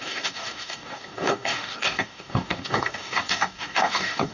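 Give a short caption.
Classic Mini rear drum brake shoes being worked off their lower anchor by gloved hands: irregular metal scraping and rubbing against the rusty backplate, with a few sharp clicks.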